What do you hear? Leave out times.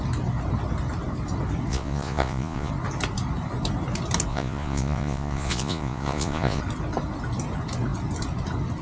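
Chickens pecking and scratching as they feed: many light, irregular clicks and ticks, over a steady low hum.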